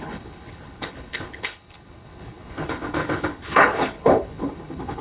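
Sharp metallic clicks and clatter of a padlock being handled in and taken out of a small metal bench vise, with a few separate clicks first, then a rattle and two louder knocks about three and a half seconds in.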